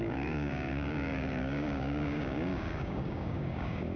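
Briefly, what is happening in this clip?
Racing engines running hard, their pitch climbing and falling again and again with throttle and gear changes.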